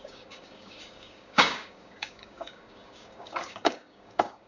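Scattered light clicks and taps of small parts being handled on a bench: a bare phone logic board, metal tweezers and a phone housing picked up and set down, with one louder tap about one and a half seconds in.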